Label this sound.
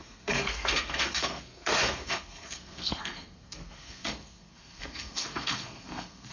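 scuffing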